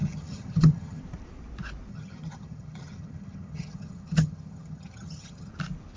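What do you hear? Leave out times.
Trading cards being handled in gloved hands: faint rubbing as cards slide over one another, with scattered small card-on-card ticks.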